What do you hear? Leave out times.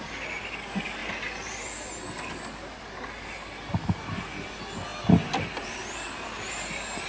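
Radio-controlled model cars racing round the track, their motors whining in high pitches that rise and fall as they speed up and slow down.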